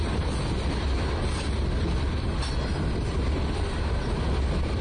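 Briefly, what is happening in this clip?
Freight train of aggregate hopper cars rolling past close by: a steady low rumble of steel wheels on rail, with a few clicks as wheels cross rail joints.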